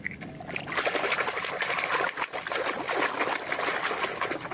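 Hand swishing and scrubbing a mud-caked toy car in a basin of muddy, foamy water: a busy run of splashing and sloshing that starts about a second in.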